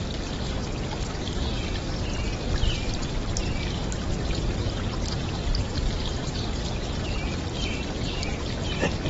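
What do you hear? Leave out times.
Water pouring steadily into a backyard pond, a continuous splashing and trickling flow.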